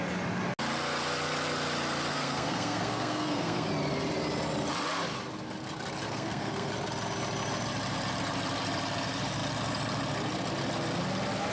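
Engine of a lifted mega mud truck running loudly as the truck drives across sand. The revs drop shortly after the start, then climb again about four and a half seconds in.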